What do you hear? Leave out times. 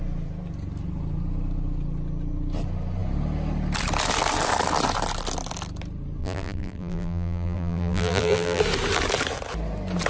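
Car engine running as the car rolls slowly, its tyre crushing a series of objects.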